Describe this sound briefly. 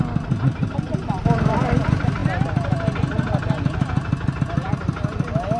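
Single-cylinder diesel engine of a two-wheel 'scissor tractor' chugging steadily at an even, rapid beat while pulling a loaded passenger trailer.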